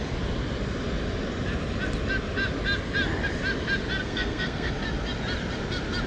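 A bird calling over and over from about two seconds in: a quick series of short, arched notes, about three to four a second, over a steady low rumble.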